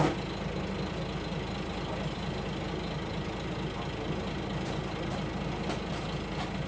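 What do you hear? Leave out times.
Kashima Rinkai Railway 6000-series diesel railcar idling while standing at a station, a steady engine hum heard from inside the passenger cabin.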